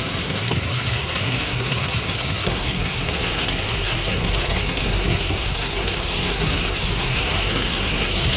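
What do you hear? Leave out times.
Torrential rain falling on a moving car, heard from inside the cabin, with the engine's steady low hum underneath.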